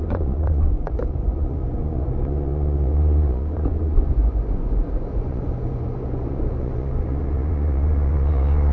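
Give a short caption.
Moving car heard from inside the cabin on a wet road: a steady low engine and road drone with tyre hiss, shifting in level a few times, and a few light clicks.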